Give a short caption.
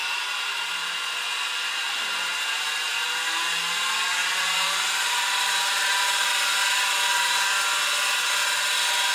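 Spindle motor of a 1981 Quantum 2040 8-inch hard drive, run on 115 V AC, spinning the platters up.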